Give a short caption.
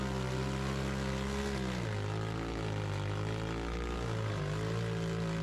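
Rock bouncer buggy's engine revving hard and unevenly, its pitch jumping up and down as it climbs a steep dirt hill.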